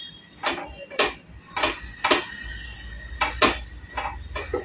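Spatula knocking and scraping against a non-stick tawa as a cooked cheela is loosened and lifted off: a string of short irregular clicks and knocks, about eight in all.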